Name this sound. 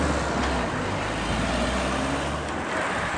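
vehicle engine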